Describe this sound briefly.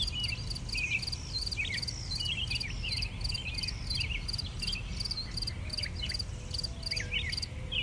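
Birds singing with many short chirps and whistles.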